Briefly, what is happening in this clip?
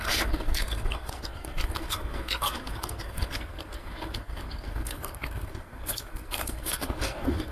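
Close-miked eating: continuous chewing with wet mouth clicks and lip smacks in a rapid, irregular run.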